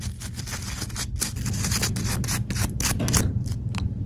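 Toothbrush scrubbing a small pancake-motor housing part in quick back-and-forth strokes, several a second, brushing off old lubricant.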